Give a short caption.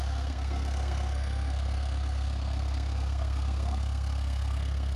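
A loud, steady low engine drone that does not change in pitch or level.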